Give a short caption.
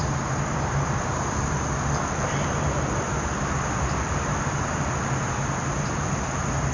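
Steady road and engine noise of a moving vehicle: a constant low rumble under an even hiss, with a faint steady high whine.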